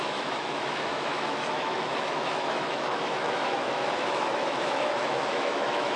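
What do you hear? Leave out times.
NASCAR Cup Series cars' V8 engines running on track as a dense, steady blend.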